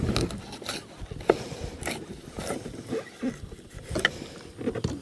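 Knife filleting a redfish on a wooden cutting board: scattered light clicks and scrapes as the blade cuts through skin and bone and touches the board, over a low rumble.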